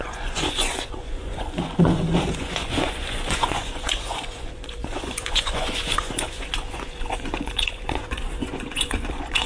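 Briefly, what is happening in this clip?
Close-miked chewing and biting of a fried breaded chicken cutlet, with many small sharp clicks of chopsticks on a ceramic plate scattered throughout. A faint steady hum sits underneath.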